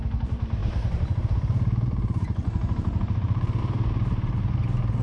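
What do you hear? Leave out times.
Motorcycle engine running steadily as the bike is ridden along a bush track.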